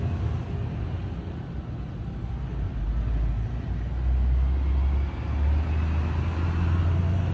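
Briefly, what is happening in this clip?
Busy street traffic: a steady stream of motorbikes and other vehicles passing close by.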